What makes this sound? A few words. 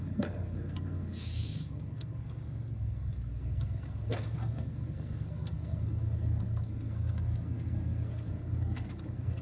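pickup truck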